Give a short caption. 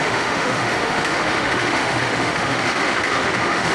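Diesel construction machinery running steadily, with a low engine hum and scattered metallic clanks and knocks.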